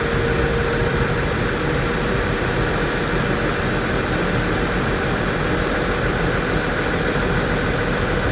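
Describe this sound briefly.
Excursion ship's engine running steadily under way: a continuous drone with a steady mid-pitched hum over a broad rush of noise.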